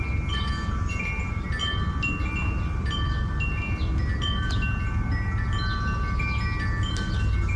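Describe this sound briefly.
Hanging metal tube wind chimes ringing in the breeze.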